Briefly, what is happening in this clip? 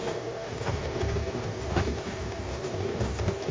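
Soft, irregular thumps and scuffs of a cat's paws on carpet as it pounces and darts after a laser dot.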